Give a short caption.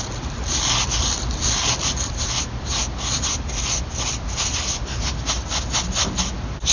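Small wire brush scrubbing a small metal part of an antique hand plane to clean it, in short rubbing strokes.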